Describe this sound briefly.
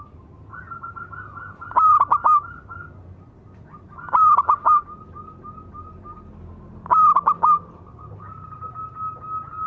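Zebra dove (perkutut) calls.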